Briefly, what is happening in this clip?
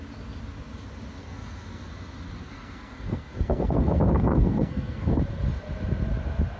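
Tram and road traffic passing along a street. Early on, a pitched vehicle sound falls in pitch.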